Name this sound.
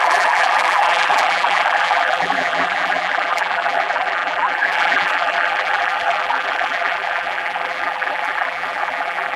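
passenger train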